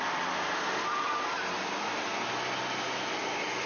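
Steady road traffic noise from a tour bus and cars running past at close range: an even rush of engine and tyre noise with a low engine hum underneath.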